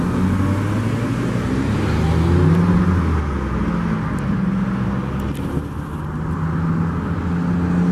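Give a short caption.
Road traffic: diesel trucks and cars pulling away and passing, engine pitch rising and falling as they accelerate.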